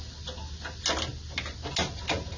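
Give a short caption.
Scattered light clicks and taps as a thin wire is worked through a hole in a steel mower deck and through a stiff white sheet.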